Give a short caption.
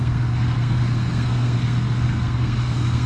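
An engine idling steadily with a constant low hum that does not rise or fall.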